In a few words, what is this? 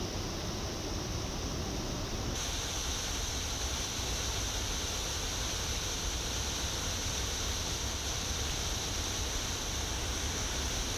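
floodwater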